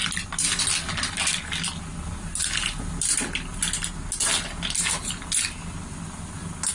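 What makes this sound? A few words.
mussel shells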